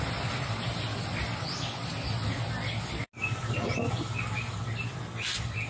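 A metal wok lid knocks once against the wok about four seconds in as it is lifted off, then scrapes briefly near the end, with small birds chirping in the background. Before that, a steady low hum.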